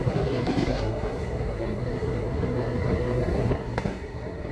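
Steady low rumble of outdoor background noise with a faint hum running through it, and a light click about four seconds in.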